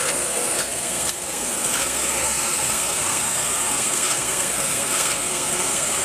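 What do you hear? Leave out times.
Steady, high-pitched hiss of rushing air, with a few faint ticks now and then.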